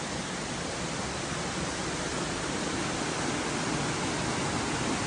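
Waterfall cascading over rocks into a pool: a steady, even rush of water.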